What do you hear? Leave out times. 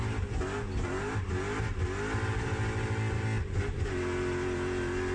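Audi 4.2 V8 swapped into a BMW E46 drift car, heard from inside the cabin, revving up and down several times.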